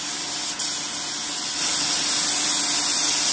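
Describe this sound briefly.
DeVilbiss GTi Pro spray gun hissing steadily as compressed air atomises blue base coat.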